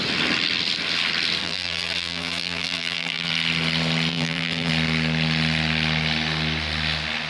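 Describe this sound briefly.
Cessna 172's propeller engine at full takeoff power during its takeoff roll and lift-off, a steady, even drone.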